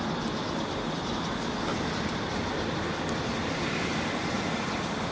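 Steady outdoor background noise with no distinct events, and a faint steady high-pitched hum running through it.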